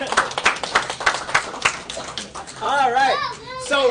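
A small audience clapping by hand for about two seconds, in quick, uneven claps, with voices talking over it near the end.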